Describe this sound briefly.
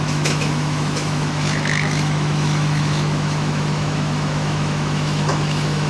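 Hot-air rework gun blowing steadily, a constant fan hum with a hiss, heating a phone's SIM card connector at around 400 °C to melt its solder for removal. A few light clicks come through over it.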